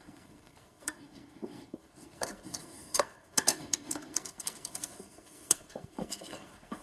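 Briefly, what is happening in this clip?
Light metal clinks, clicks and small rattles of snap-ring pliers and a steel snap ring being worked onto the countershaft by its roller bearing, with a few sharper clicks along the way.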